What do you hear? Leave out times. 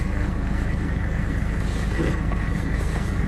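Safari vehicle's engine running with a steady low drone, heard from inside the cab.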